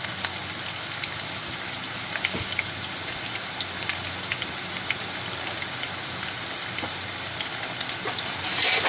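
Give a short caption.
Potato strips frying in shallow oil in a frying pan, still pale at an early stage: a steady sizzle with small crackles throughout.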